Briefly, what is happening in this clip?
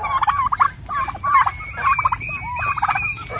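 Several domestic tom turkeys gobbling again and again, their rattling calls overlapping with hardly a break.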